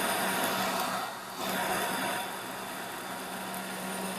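Countertop blender motor running at speed, pureeing a thick chili sauce, with a steady hum under the whirring of the blades through the liquid. The level dips briefly about one and a half seconds in, then runs on a little quieter.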